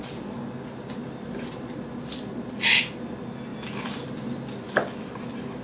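Imarku 8-inch high-carbon stainless chef's knife slicing through a whole onion. It makes a couple of short crisp cuts about two and a half and three seconds in, and a sharp click about five seconds in. The blade needs force to get through the onion.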